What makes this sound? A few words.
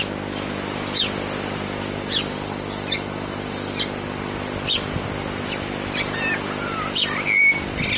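great tit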